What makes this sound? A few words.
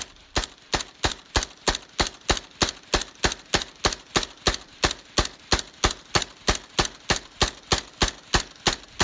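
rifle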